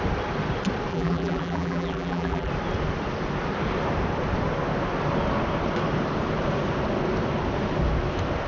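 Wind buffeting a camera microphone on a bass boat, a steady rumbling noise with a faint even hum beneath it and one small click about half a second in.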